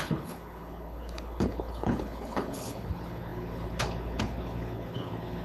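Scattered clicks and knocks of a toy car being handled close to the microphone, over a steady low hum.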